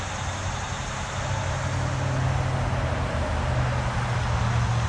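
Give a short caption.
Steady low rumble of road traffic, its pitch shifting as vehicles pass.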